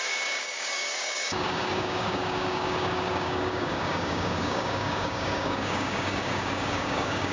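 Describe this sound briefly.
Steady construction-site din led by a Cat 330D L hydraulic excavator's diesel engine running as it digs.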